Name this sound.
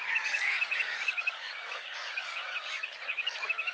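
frog chorus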